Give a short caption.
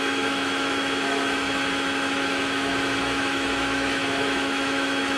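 Steady machine noise from a running motor, a loud even whir with a constant hum underneath.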